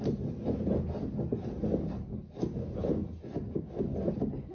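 A curved two-handled blade scraping and shaving the inside of a wooden dugout canoe hull in quick, irregular strokes.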